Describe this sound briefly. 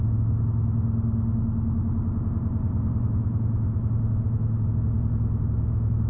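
The 6.0L Vortec V8 of a 2016 Chevrolet Silverado 2500HD with an aftermarket exhaust that dumps ahead of the rear wheels, heard from inside the cab at a steady cruise. It makes a steady low drone, with road and tyre noise from badly chopped tyres underneath.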